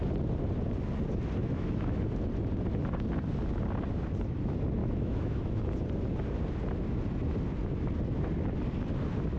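Steady noise of a car driving in rain: tyres on the wet road and the wind against the car, heaviest in the low end, with faint scattered ticks.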